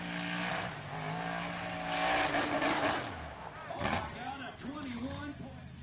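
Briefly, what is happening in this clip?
Big-block mega truck engines revving hard on a dirt race course, the pitch climbing and falling as the throttle opens and closes.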